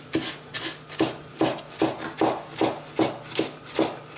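Chef's knife chopping fresh dill on a plastic cutting board: an even rhythm of blade strikes on the board, about two and a half a second.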